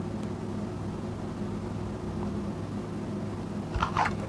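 Steady low mechanical hum with several faint tones. About four seconds in, a few short clicky sounds come as hands work rice on a plate.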